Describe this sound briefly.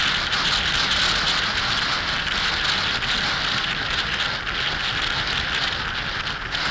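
Wind rushing over the microphone of a motorcycle-mounted camera at road speed, over the steady running of the Suzuki SV1000S's V-twin engine while cruising.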